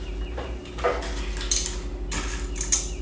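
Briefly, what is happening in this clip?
Small craft pieces clicking and rattling against a metal muffin tin as they are picked out by hand: a scatter of light taps.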